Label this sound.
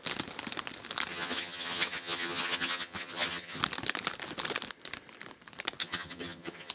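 snack bag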